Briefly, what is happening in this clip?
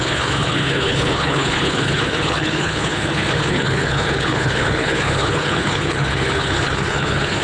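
Diesel engines of a John Deere 5045 tractor and a New Holland 3630 tractor running hard under a heavy sugarcane load, with a loud, steady, unchanging engine note.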